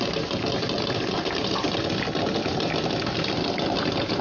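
Pot of water at a rolling boil with eggs in it: a dense, steady bubbling and crackling made of many rapid small pops.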